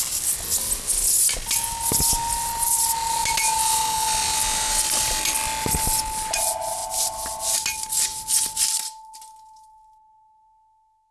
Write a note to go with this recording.
To create a garden for listening and international cooperation which appeals to all of the senses - this is the aim of Datscha-Radio. For 7 days, 24 hours, from 24th to 31st of August, we will be broadcasting directly from a typical Berlin garden patch. Rain or shine!